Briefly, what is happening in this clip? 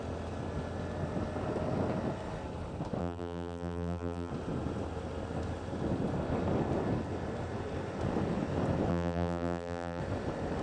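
Small motorcycle's engine running steadily while riding along, mixed with wind rushing over the microphone. The sound swells now and then.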